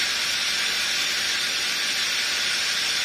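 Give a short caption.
Super mixer granulator running its agitator and chopper in the empty stainless-steel bowl: a steady hiss.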